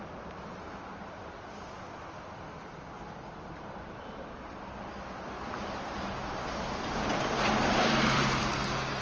Rijeka, Croatia - Intro Outro 2017 Walking
Walking before...2017